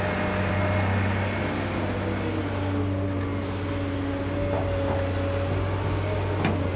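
Cat 385C LME large excavator's diesel engine and hydraulics running steadily at work, with a single sharp knock about six and a half seconds in.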